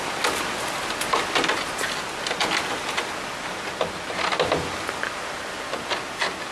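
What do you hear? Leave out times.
A raccoon's claws scratching and tapping at the window as it stands against it.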